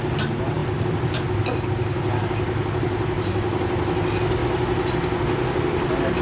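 A steady motor drone with a held hum and fast low pulsing, and a few light clicks over it.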